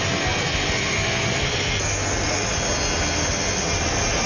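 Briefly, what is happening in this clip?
Festool TSC 55 cordless plunge-cut track saw cutting through plywood along its guide rail, running steadily under load.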